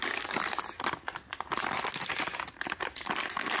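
Clear plastic bags of mounting hardware crinkling and crackling as they are handled, with irregular sharp clicks throughout.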